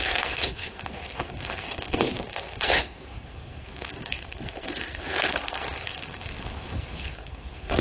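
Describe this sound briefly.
Hands squeezing and kneading a large mass of glossy slime: wet, sticky crackling with many sharp pops and clicks as trapped air pockets burst.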